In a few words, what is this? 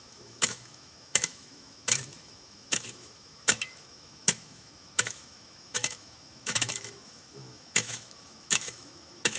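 tool strikes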